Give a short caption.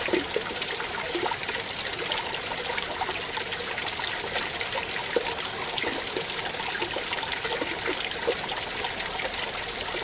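A small forest creek trickling and splashing over a low cascade, a steady rush of water with many small gurgles throughout.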